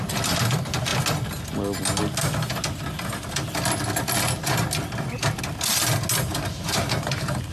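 Steel tie wire being twisted by hand around the bars of a rebar cage: a run of small metallic clicks and rasps, with a louder burst of noise about five and a half seconds in.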